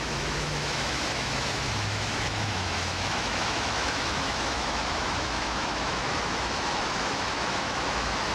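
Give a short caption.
Dense road traffic.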